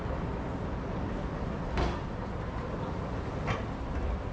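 Steady rumbling noise of an escalator ride up to street level, with two short sharp clatters about two seconds and three and a half seconds in.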